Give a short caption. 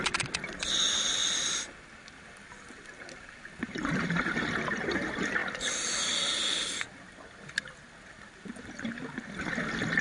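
A scuba diver breathing through a regulator underwater: a short hiss on each inhale.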